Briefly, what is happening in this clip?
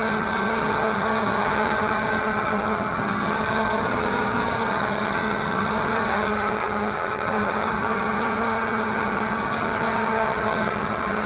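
DJI Phantom quadcopter's motors and propellers whining steadily, heard from the camera it carries. Several pitches waver together and dip and recover a few times as the drone manoeuvres.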